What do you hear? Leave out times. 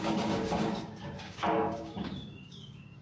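Rusty steel roof trusses being scrubbed by hand: fast rasping back-and-forth strokes in long runs, broken by a few short pauses.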